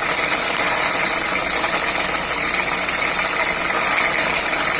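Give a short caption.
Thick bitter gourd tamarind curry simmering in a pan on a gas burner, a faint, steady bubbling, with a few light taps as a wooden spatula stirs it.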